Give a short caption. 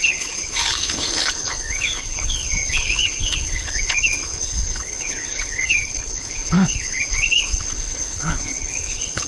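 Insects outdoors: a steady high-pitched drone.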